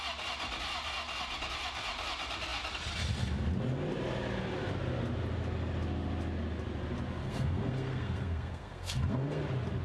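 The drift pickup truck's engine being started: the starter cranks it for about four seconds, then the engine catches and runs, its pitch rising and falling a couple of times. This is the first start after the engine was pulled and refitted, and the repaired starter works.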